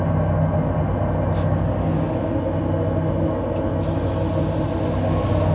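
Steady low machine hum over a constant noise from a running RepRap-style 3D printer with a syringe-pump print head.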